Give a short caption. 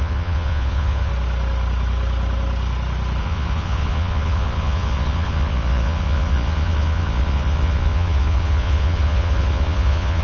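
Small International farm tractor's engine running at a steady speed as it drags a back blade through soft dirt.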